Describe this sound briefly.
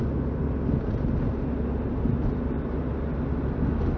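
Car driving.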